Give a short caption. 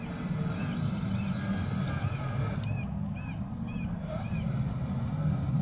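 RC 6x6 truck's electric motor and gearbox whining as it drives over grass with a loaded lowboy trailer.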